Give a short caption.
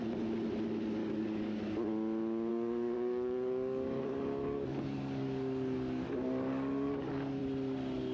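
Motorcycle engine running in fifth gear at road speed, the throttle rolled off and opened again several times so the engine note falls and climbs repeatedly.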